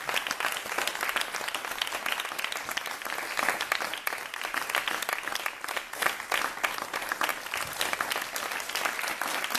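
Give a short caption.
Theatre audience applauding, a dense, steady clapping from many hands, joined by the cast clapping on stage.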